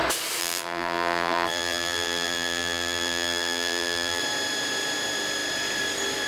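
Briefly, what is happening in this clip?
Milling machine running while machining a small steel part, heard in several short takes with abrupt changes between them.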